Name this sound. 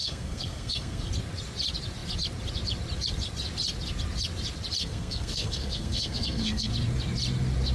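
sparrow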